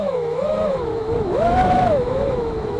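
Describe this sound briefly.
Realacc X210 racing quadcopter's brushless motors and propellers whining as heard from its onboard camera, the pitch swooping up and down with throttle.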